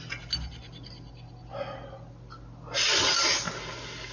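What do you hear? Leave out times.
Chopsticks clicking on a ceramic bowl.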